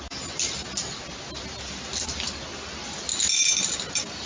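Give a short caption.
Small seashells clinking against glass as they are dropped one at a time into a glass bottle. A few light, irregular clinks.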